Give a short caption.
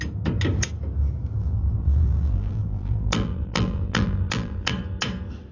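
Hammer blows on a seal driver, driving a new pinion seal into a Ford 8.8 rear axle housing.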